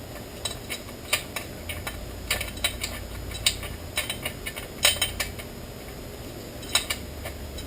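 Irregular light metallic clicks and ticks as parts of a Husqvarna 455 Rancher chainsaw are handled and fitted by hand, over a low steady hum.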